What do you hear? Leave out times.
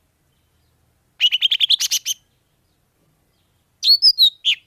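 Leafbird (cucak ijo) lure calls.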